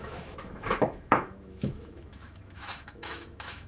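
Metal tools being rummaged through and picked up on a workbench while looking for a screwdriver: a few sharp knocks and clinks about a second in, then a quick run of light rattling near the end.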